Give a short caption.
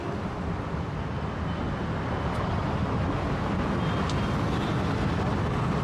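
Road traffic noise from passing vehicles, swelling gradually as a vehicle draws nearer.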